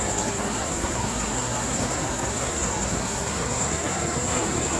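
Steady night ambience: a constant low rumble and hiss with a continuous high-pitched insect trill over it. No thunder or other sudden sound.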